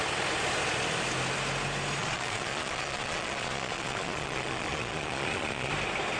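Fire truck diesel engines running as the heavy trucks roll slowly past, a steady low drone.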